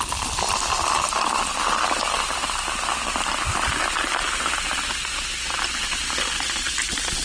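A carbonated drink poured from a can into a glass, fizzing loudly with a dense crackle of bursting bubbles that slowly dies down.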